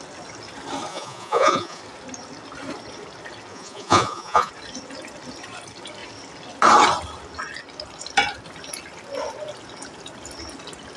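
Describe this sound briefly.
A steel spoon stirring thick, wet pumpkin curry in an aluminium pot.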